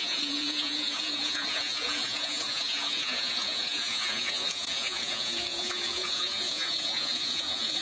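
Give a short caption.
Water pouring in thin streams from a bamboo fountain and splashing steadily into a wishing well.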